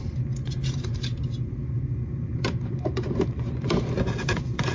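Hands handling a hard clear plastic Funko Pop protector case, giving scattered light clicks and taps, then one sharp click about four seconds in as the lid is pressed on. A low steady hum runs underneath.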